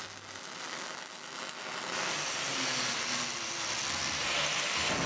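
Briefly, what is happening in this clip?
Arc welding on a steel plate dumbbell, crackling and hissing as the steel collar is fillet-welded onto the handle.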